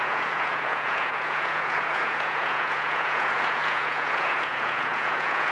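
Audience applauding steadily, a dense, even clapping that neither builds nor fades, with a faint low hum underneath.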